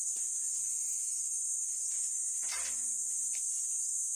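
Steady, high-pitched insect chirring, with a light knock and a click around the middle as metal bearing parts are handled.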